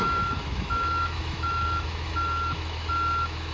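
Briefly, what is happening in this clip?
Mack MRU garbage truck with a McNeilus rear-loader body: its natural-gas engine runs with a steady low hum.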